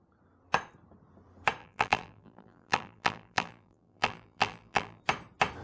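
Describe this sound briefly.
Hammer tapping a seized brake caliper from a 1992 Toyota pickup while it is held under compressed-air pressure, to free stuck pistons.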